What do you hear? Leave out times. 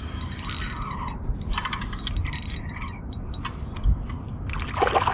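Spinning reel being wound in against a small hooked snapper, with fine rapid ticking from the reel.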